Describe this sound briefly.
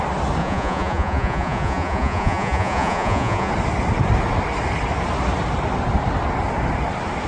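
Distant jet roar of a Boeing 737-800's CFM56 engines on final approach, mixed with wind buffeting the microphone.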